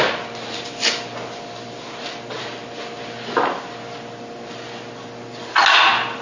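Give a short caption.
Scattered knocks and clatters as the black plastic rotor of a stripped-down tabletop centrifuge is handled and held over the motor shaft.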